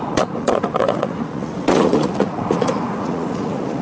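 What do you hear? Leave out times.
A string of sharp knocks and clanks.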